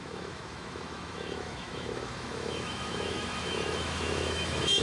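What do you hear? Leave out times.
A procession of tractors passing with engines running, and their horns tooting in quick repeated bursts several times.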